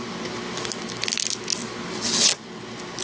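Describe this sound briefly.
Plastic DVD case and its packaging being worked at by hand to get it open: scattered sharp clicks and scrapes.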